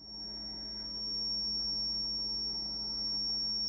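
High-voltage arc from a stainless steel inductor's lead onto a water bath, with the transformer circuit energised: a steady high-pitched whine over a low electrical buzz, cutting in suddenly right at the start.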